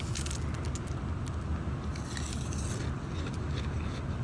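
Metal spoon scraping and scooping through crunchy shaved ice in a glass bowl, with gritty scratching and scattered sharp clicks, one louder click about half a second in.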